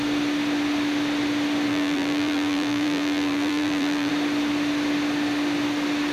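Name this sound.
welder, fume extractor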